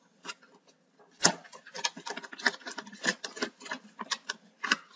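Cardboard light bulb box being opened and handled: a sharp snap about one and a half seconds in, then rapid, irregular crinkling and tapping of the packaging.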